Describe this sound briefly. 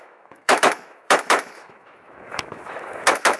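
AR-style carbine firing rapid shots, about two dozen in all, mostly as quick pairs.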